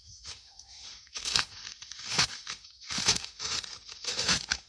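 Earth and roots tearing and crumbling in a series of scraping tugs, about five, as a gloved hand wrenches at a rusted metal box buried in the soil, working it loose.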